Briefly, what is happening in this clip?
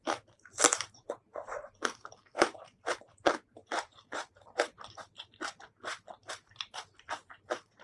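Close-mic mouth sounds of biting and chewing crisp stuffed green chili kimchi: dense crunching and wet chewing clicks.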